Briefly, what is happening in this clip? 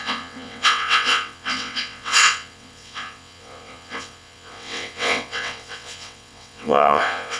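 Small metal bolts and engine parts clinking and tapping together as they are handled.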